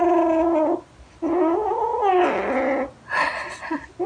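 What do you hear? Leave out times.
Orange tabby kitten growling with a fluffy toy in its mouth.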